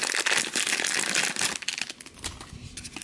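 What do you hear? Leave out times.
Thin clear plastic wrapper crinkling as hands unwrap a blind-bag toy.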